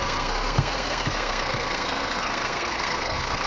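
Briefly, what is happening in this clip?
City bus engine running as the bus pulls away, over steady street traffic noise, with a few soft thumps.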